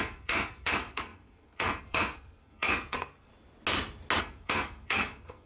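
Hand hammer striking a glowing orange-hot steel bar on the face of an anvil: about fifteen sharp metallic blows in quick runs of two to four with short pauses between. The blows are evening out a tapered forge weld at the end of a bundle of twisted bars.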